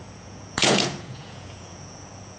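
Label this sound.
air pistol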